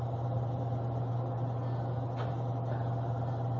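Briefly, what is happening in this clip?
Steady low electric hum with a faint whir, from a small motor running without change.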